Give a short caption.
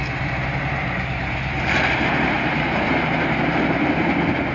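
Large articulated farm tractor's diesel engine running steadily at idle.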